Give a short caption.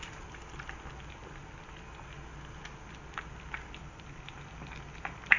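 A metal spoon stirs and scrapes through a boiling pot of sago, sweet potato and corn in an enamelled cast-iron pot, keeping it from sticking to the bottom.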